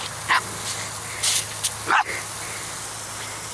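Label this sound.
dog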